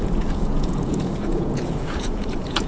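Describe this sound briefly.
Two people biting into and chewing cheeseburgers, with scattered short wet clicks and smacks of the mouth over a steady low background rumble.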